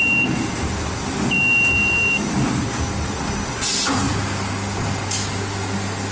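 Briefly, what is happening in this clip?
QZ1300 paper sheet-cutting machine running.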